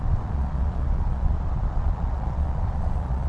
Moorlinse, Berlin Buch - near the pond, ambience
04:19 Moorlinse, Berlin Buch